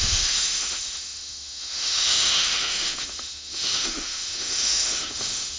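Snake hissing in long breaths of air, swelling and fading several times.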